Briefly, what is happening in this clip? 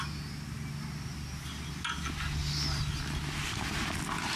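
Footsteps and knocks on a rusty steel grating as someone climbs a metal stair.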